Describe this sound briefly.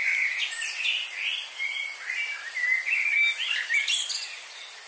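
Many small birds chirping and calling at once, a dense, continuous mix of short high chirps and trills, over a steady faint hiss.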